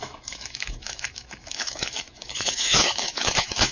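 Clear plastic wrapper of a trading-card pack crinkling and tearing as it is opened by hand, busier and louder in the second half.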